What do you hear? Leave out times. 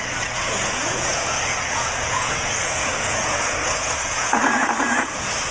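Eighth-scale RC off-road buggies racing laps: a steady high-pitched engine buzz, with occasional short knocks scattered through it.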